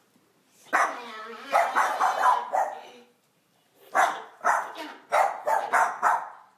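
Boston terriers barking in alarm, afraid of a person dressed as Santa. The barking starts about half a second in, with drawn-out, pitched barks first. After a brief pause comes a rapid run of short, sharp barks, about three a second.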